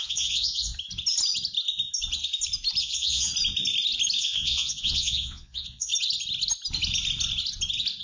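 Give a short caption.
A mixed group of European goldfinches, males and females, twittering together in quick high chirps and trills, like a flock in flight.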